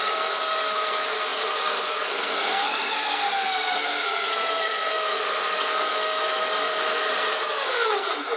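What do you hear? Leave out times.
Bosch PSB 500 RE electric drill, clamped in a homemade jig, spinning a sanding drum while a plane iron is ground against it to sharpen it. The motor whine spins up and runs steady under a grinding hiss.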